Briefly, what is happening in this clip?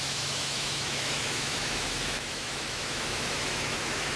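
Conveyor car wash tunnel running: water jets spraying hard with a steady hum from the pump motor, a continuous rushing hiss.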